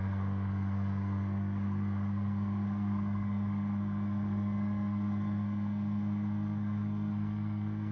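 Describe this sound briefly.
Bajaj RE 205 three-wheeler's engine running hard under full throttle, heard from inside the cab as the rickshaw accelerates toward its top speed. It is a loud, steady drone whose pitch rises slowly as the speed climbs from about 55 to 80 km/h.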